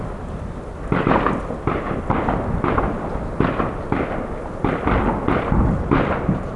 New Year Fireworks - Malvern, Worcestershire, UK
New Years celebrations in Malvern Wells. Recorded in my back garden using a Sound Devices Mix Pre 6 11 at 32bitFP x 24K with 2x Sennheiser MKH 8020s. The sounds are coming from nearby and across the Severn Valley eastwards towards Bredon Hill.